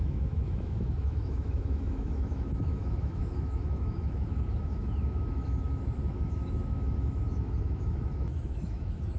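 Passenger train running, a steady low rumble with a faint steady whine through the middle.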